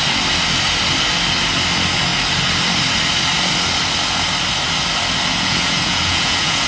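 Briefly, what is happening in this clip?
de Havilland Canada DHC-6 Twin Otter's two Pratt & Whitney PT6A turboprop engines idling with the propellers turning: a steady propeller drone under a constant high turbine whine.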